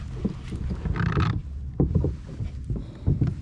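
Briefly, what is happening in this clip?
Water moving around a fishing kayak at sea, with a steady low rumble of wind on the microphone and several brief knocks and splashes.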